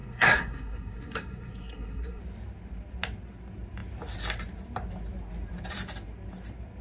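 Small objects being handled: one sharp knock about half a second in, then scattered light clicks and clinks, as of a small box, lid and ring being handled.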